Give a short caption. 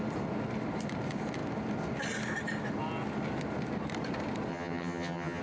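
An Airbus A330-243's Rolls-Royce Trent 700 turbofan engines heard from inside the cabin behind the wing.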